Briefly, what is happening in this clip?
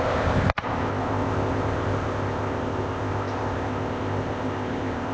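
Steady rumble of road traffic on the motorway viaducts.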